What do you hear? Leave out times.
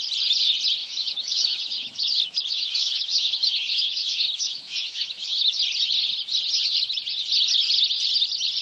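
A flock of sparrows chirping without a break, many calls overlapping into a dense, steady chatter.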